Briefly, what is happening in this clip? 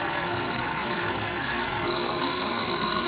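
Pet-snack food extrusion line running: a steady mechanical hum from the extruder's electric motor and gearbox, with a constant high-pitched whine.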